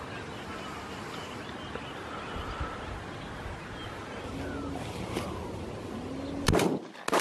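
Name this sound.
shotgun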